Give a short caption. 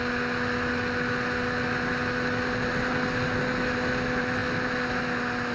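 Brushless electric motor and propeller of a Dynam Hawk Sky RC plane starting up from silence and running with a steady whine over a rush of air.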